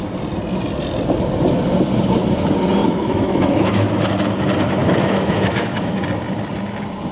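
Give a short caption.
Vintage tram running along a roadside track.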